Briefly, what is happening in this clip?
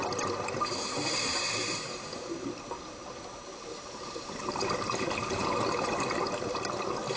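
Scuba diver breathing through a regulator underwater.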